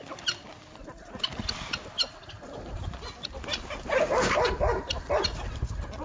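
Flock of chickens clucking, with scattered short sharp calls at first and a busier, louder burst of clucking from about four seconds in.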